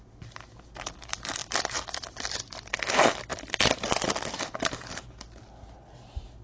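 Plastic foil trading-card pack wrapper being torn open and crinkled, a dense crackling from about half a second in, loudest in the middle, dying away about four and a half seconds in as the cards slide out.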